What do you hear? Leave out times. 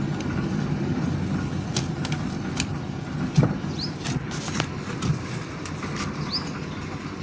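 A motor running steadily with a low hum.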